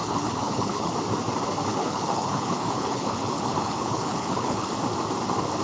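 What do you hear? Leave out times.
Small waterfall pouring between boulders into a shallow rock pool: a steady, unbroken rush of splashing water.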